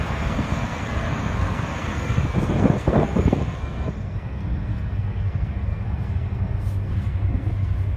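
Steady low engine rumble aboard a car ferry. A broad rushing noise lies over it for the first half. About four seconds in, the rushing drops away, leaving a steadier low hum.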